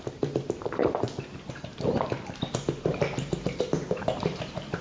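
A man drinking water from a plastic bottle: a run of gulps and swallows, with small liquid clicks.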